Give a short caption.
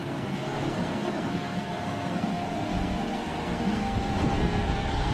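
A small mountain stream rushing steadily over a rock step in a short cascade.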